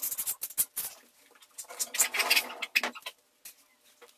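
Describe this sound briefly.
Colouring pen rubbing on paper in quick scribbling strokes.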